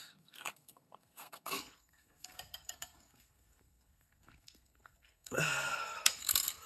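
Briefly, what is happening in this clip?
A person eating soup from a bowl with a spoon.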